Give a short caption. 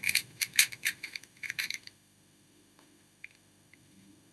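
Plastic 3x3 Rubik's cube being turned fast in a speed solve: rapid clicking and clacking of the layers in quick runs.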